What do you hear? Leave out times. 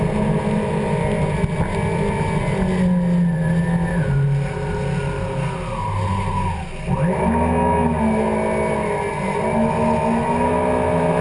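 Yamaha WaveRunner jet ski engine running hard at speed, with water spray rushing off the hull.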